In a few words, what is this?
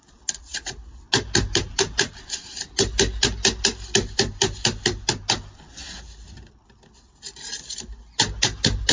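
scraping tool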